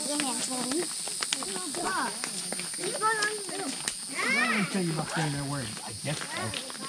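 Indistinct voices of people talking and calling out as they pass, over a steady high-pitched drone in the background.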